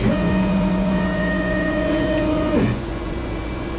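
Stepper motors of a NEJE 3 Pro laser engraver whining faintly as the gantry moves the laser head to frame the job. The whine holds one steady pitch for about two and a half seconds and stops, leaving a fainter steady hum.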